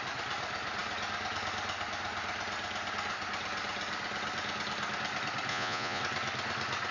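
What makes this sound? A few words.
motorcycle engine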